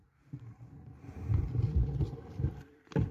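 Stunt scooter wheels rolling over a concrete path, a low rumble that swells and fades, then one sharp clack about three seconds in as the scooter lands a drop.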